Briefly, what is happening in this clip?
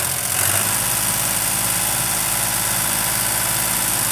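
Farmtrac 30 tractor's diesel engine running steadily while it pulls a spring-tine cultivator through the soil.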